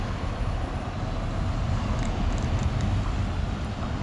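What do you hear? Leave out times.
City road traffic: a heavy vehicle's engine runs low and steady, with passing traffic noise.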